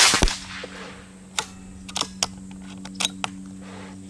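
Brocock Grand Prix .22 PCP air pistol fires one shot: a sharp crack with a short decay just after the start, then a quieter second crack about a third of a second later. Several light clicks follow over the next few seconds.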